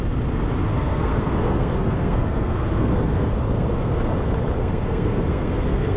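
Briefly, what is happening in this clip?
Steady wind noise buffeting a hood-mounted action camera's microphone on a moving car, mixed with road and tyre noise.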